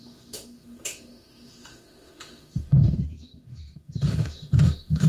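Metal spoon scraping seeds and stringy pulp out of a halved raw acorn squash. A few faint clicks come first, then a loud knock about three seconds in, then several quicker scrapes about half a second apart.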